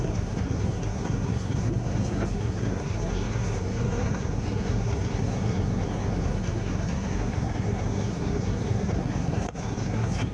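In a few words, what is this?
diesel engine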